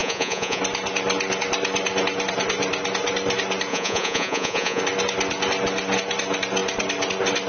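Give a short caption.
Bamboo siam si fortune-stick cylinders shaken hard and fast.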